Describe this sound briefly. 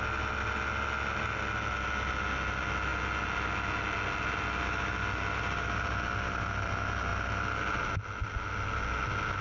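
Paramotor engine and propeller running steadily at cruise throttle in flight, a constant drone with a high, buzzing whine.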